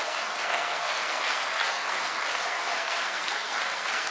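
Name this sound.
applause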